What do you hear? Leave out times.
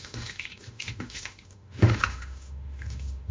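A bare hand squishing yogurt into marinated chicken pieces in a glass dish: irregular wet squelches and slaps.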